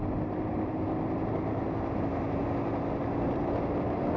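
Vehicle travelling along an unpaved dirt road: a loud, steady rumble of engine and road noise, with a thin steady hum through most of it.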